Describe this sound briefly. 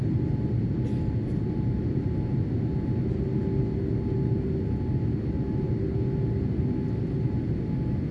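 Steady cabin noise of a Boeing 787 Dreamliner during descent: a deep rumble of engines and airflow heard from inside the cabin. A faint whine sits over it and slides lower.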